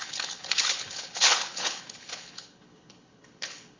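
Plastic wrapper of a 2010 Panini Classics football card pack crinkling and tearing as it is ripped open, a run of rustles over the first two and a half seconds, loudest at the start and about one and a half seconds in. A single short tap near the end.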